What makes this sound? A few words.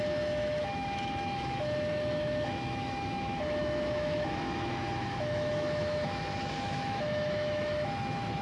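level crossing alarm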